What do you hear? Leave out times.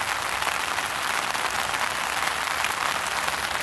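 Heavy rain falling steadily, a dense hiss.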